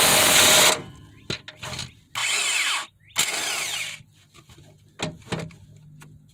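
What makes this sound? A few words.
impact wrench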